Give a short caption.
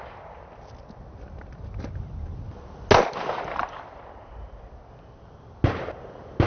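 Glock pistol shots fired slowly one at a time.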